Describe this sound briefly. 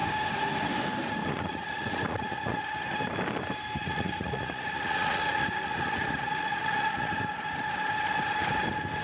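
Riding noise inside an open three-wheeled auto-rickshaw on the move: continuous road and wind noise with frequent knocks and rattles from the frame, under a steady high-pitched whine that holds one pitch throughout.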